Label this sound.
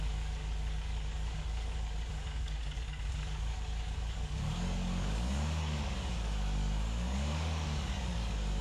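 car engine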